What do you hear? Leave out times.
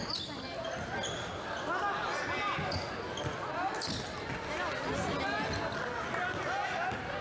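Basketball game sound in a gymnasium: a basketball being dribbled on the hardwood court, with a steady babble of crowd and player voices echoing in the hall.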